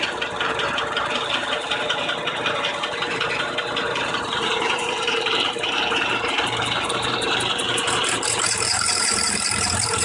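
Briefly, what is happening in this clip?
A 1958 South Bend metal lathe runs on power feed, its motor and gearing giving a steady hum and rattle, while the tool cuts a spinning half-inch Lexan disc.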